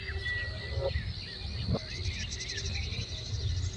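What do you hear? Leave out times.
Many small birds chirping and twittering over a steady high insect trill, with a low rumble underneath.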